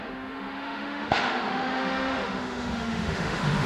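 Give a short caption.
Turbocharged VW Golf TFSI-R hillclimb race car accelerating hard up through the gears.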